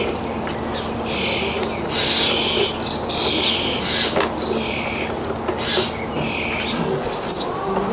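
Small birds chirping in short repeated calls, with a sharp click about halfway through.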